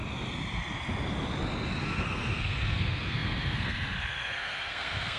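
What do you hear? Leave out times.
Wind rushing over the microphone of a camera carried down a snowy slope.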